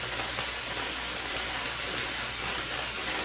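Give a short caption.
Steady electrical hissing with a faint low hum, as of laboratory electrical apparatus running, unbroken throughout.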